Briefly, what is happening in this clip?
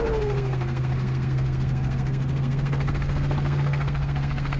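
Cabin noise of a Robinson R44 Raven II helicopter in flight: the steady drone of its piston engine and rotors.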